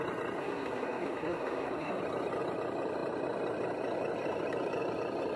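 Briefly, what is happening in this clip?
Radio-controlled scale model Mercedes-Benz log truck driving under a load of logs: a steady motor running sound.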